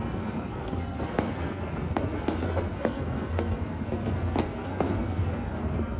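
Fireworks and firecrackers going off all across a city, heard from afar: a steady low rumble of massed explosions with about ten sharper bangs standing out at irregular intervals.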